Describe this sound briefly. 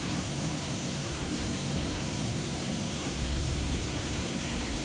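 Automatic car wash running.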